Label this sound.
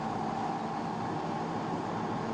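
fire truck engine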